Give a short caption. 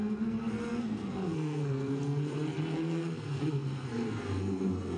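Renault Clio Sport rally car's engine revving hard under full acceleration. The pitch climbs, falls back and climbs again several times as it shifts gears and lifts off for corners.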